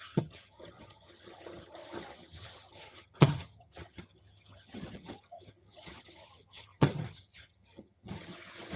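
Plastic sacks and wrapped bales of clothing rustling as they are handled and shifted, with three sharp knocks, the loudest about three and a half seconds in.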